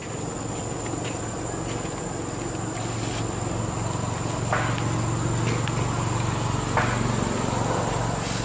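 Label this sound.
insect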